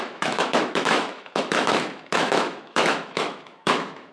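Blank rounds fired from guns in a staged Old West gunfight: a rapid, uneven volley of a dozen or more sharp shots, each with a short echo. The shots thin out, and the last comes a little after three and a half seconds in.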